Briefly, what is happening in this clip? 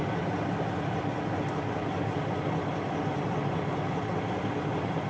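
Detroit Diesel Series 60 14-litre inline-six diesel idling steadily, heard from inside the truck's closed cab.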